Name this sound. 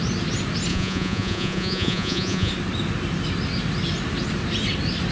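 bird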